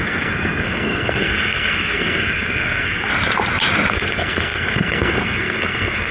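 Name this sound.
dog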